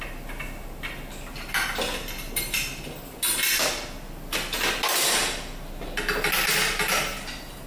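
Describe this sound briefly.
Irregular clicks, knocks and rattles of a lawnmower's steel handle, bolt and plastic clamping knob being handled and fitted into the mower's handle bracket, over a steady low hum.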